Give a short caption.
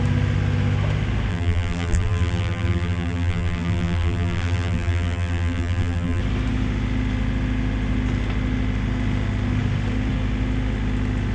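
Diesel engines of a mini excavator and a compact tractor running steadily.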